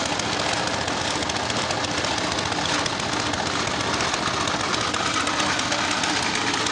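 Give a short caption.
Small single-cylinder petrol engine running steadily, driving a belt-driven forage chopper for grass.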